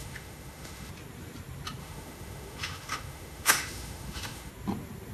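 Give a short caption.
Small clicks and rattles of a matchbox being handled.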